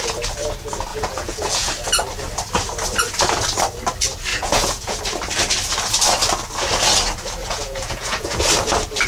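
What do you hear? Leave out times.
Eight-week-old miniature schnauzer puppies playing: small puppy vocal noises mixed with many short clicks and scuffles of paws on the hard floor.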